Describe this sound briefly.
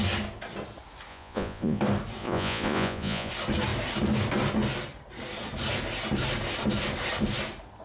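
Small hand plane shaving the edges of a wooden cabinet carcass.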